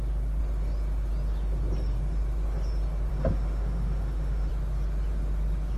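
Distant Class 50 diesel locomotives' English Electric 16-cylinder engines giving a steady low drone as they approach. Small birds chirp briefly every second or two over it, and there is one sharp click about three and a half seconds in.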